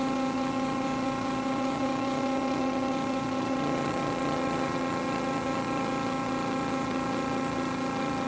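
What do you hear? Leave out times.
Steady electrical hum and whine with many fixed tones, picked up by an in-vehicle multi-camera recorder.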